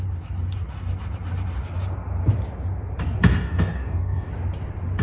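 Paper towel dabbing and rubbing acrylic paint onto a stretched canvas, with a few sharp taps from about halfway through, the loudest two close together, over a steady low hum.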